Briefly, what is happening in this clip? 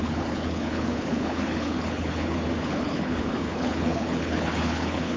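Ferry engines running steadily, a low even hum with a constant wash of noise and no change in pitch.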